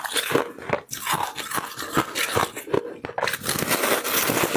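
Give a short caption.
Close-miked crunching and chewing of a block of powdery white ice, a dense, continuous run of crackling bites.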